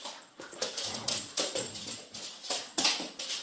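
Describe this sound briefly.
Two dogs play-fighting.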